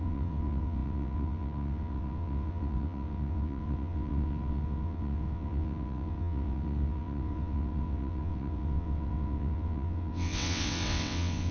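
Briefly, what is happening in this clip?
Electric multiple-unit train standing still.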